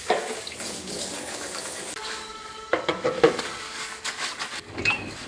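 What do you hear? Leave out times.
Water running from a kitchen tap into a stainless steel sink while a mug is washed with a soapy scrubber, with a few sharp knocks of the mug and dishes against the sink. It begins with a brief low wind rumble.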